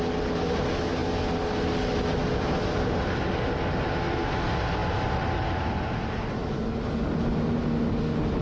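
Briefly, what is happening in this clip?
Outboard motor running steadily on a moving inflatable boat. Its note shifts slightly in pitch a few times, over the rush of fast river water and wind.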